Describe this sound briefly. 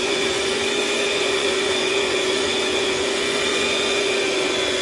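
LILPARTNER 450 W electric hand mixer running at a steady speed, its motor whining at one unchanging pitch as the beaters work through a thick, creamy mixture in a bowl. A few light knocks sound now and then.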